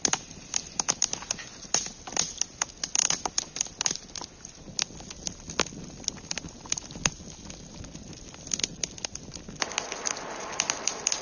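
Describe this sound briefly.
Wood campfire crackling.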